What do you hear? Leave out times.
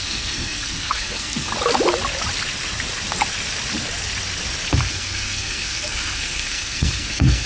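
Kayak being paddled: paddle blades dipping in the water, with a few sharp knocks of the paddle against the kayak.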